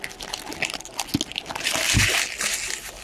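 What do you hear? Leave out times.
Foil trading-card packs being torn open and crinkled by hand.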